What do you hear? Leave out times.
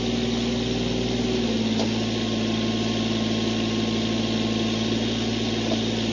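Husqvarna 562xp two-stroke chainsaw engine running steadily at high speed, its pitch dipping slightly now and then, with a few faint knocks.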